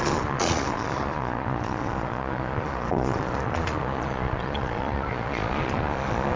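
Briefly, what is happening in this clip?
Knocks and handling noises of furniture being wrapped in a quilted moving blanket, over steady outdoor background noise.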